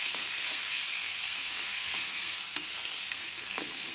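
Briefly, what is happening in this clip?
Chopped onions sizzling steadily as they fry in oil in a nonstick kadai, with a slotted wooden spatula scraping and tapping against the pan as they are stirred now and then.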